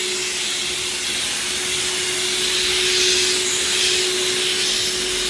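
Pressure washer rinsing foam off an electric scooter at gentle pressure: a steady hiss of the water jet spraying onto the scooter and the pavement, with a steady hum underneath.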